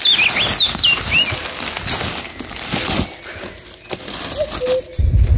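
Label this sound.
birds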